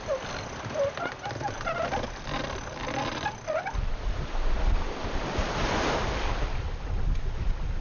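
Sailboat winch being cranked by hand, with short squeaks and clicks over wind and water noise. About three and a half seconds in, strong wind buffets the microphone over the rush of waves along the hull of a boat sailing fast in 20 knots.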